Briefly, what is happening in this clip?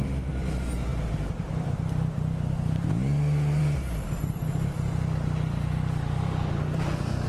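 A vehicle engine running close by at a low, steady pitch.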